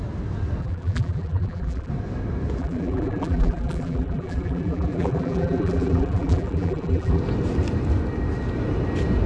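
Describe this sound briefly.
City street ambience dominated by the steady low rumble of motor traffic.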